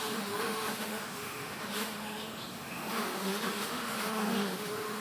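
Honey bees buzzing as they fly in and out of a hive entrance, their hum swelling and fading as single bees pass close by.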